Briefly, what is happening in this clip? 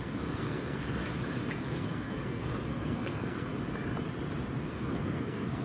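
Steady, high-pitched chorus of insects, unbroken throughout, over a low even hiss.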